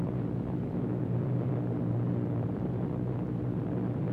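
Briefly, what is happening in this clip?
Piston engines of a bomber in flight, droning steadily with a deep, even hum.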